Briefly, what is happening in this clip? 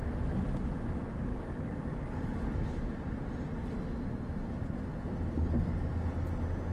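Steady rumble of a car driving along a road, road and engine noise.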